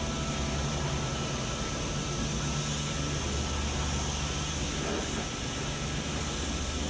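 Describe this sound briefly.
High-pressure car-wash lance spraying water onto a kayak: a steady hiss of spray with a constant low hum underneath.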